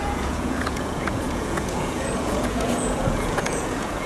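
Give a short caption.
Hushed outdoor ambience with a low steady rumble while a football crowd holds a minute's silence.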